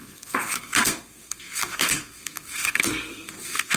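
Topps baseball cards being flipped through one at a time off a hand-held stack, a light sharp card snap about once a second.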